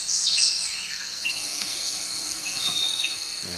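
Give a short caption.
Tropical rainforest ambience.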